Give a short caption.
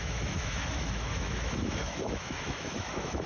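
Twin Pratt & Whitney turbofans of a Boeing 767-300ER running at taxi power: a deep, steady rumble with a whine on top.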